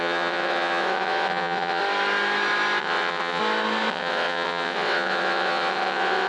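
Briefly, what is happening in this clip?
Rally car engine heard from inside the cockpit, running flat out on a straight and holding a steady high note.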